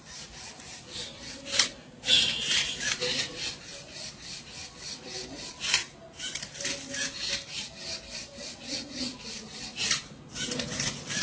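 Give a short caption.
LEGO Mindstorms Rubik's Cube-solving robot turning and flipping the cube: a steady run of rapid plastic rasping and clicking, broken by brief pauses.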